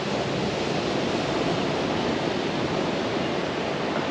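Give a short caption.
Steady wash of ocean surf breaking on a nearby beach, an even rushing noise with no distinct events.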